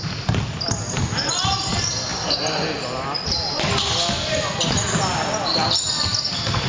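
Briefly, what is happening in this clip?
Basketball bouncing on a hardwood gym floor amid players' voices and calls, with short high sneaker squeaks and reverberation of a large hall.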